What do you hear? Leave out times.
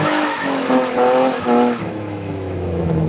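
BMW E36 drifting.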